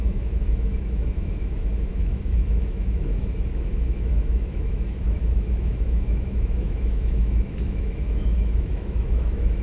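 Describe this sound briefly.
Steady low rumble of background room noise in a large gymnasium.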